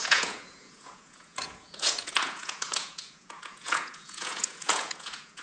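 A person moving about on foot: about six irregular scuffs and rustles, each under a second, spaced unevenly over a few seconds.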